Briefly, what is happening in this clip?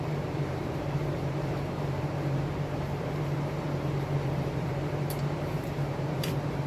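A steady low machine hum runs throughout, with a few faint light clicks as the drum brake shoes and hardware are handled.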